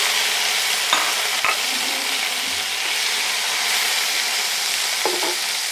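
Eggplant pieces sizzling in hot oil in a frying pan, turned with a spatula, with a couple of light spatula taps about one and a half seconds in. The sizzling cuts off sharply near the end.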